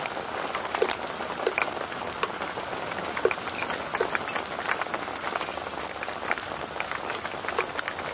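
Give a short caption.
Hail falling onto a gravelly tarmac driveway: a steady hiss with many sharp ticks of stones striking the ground.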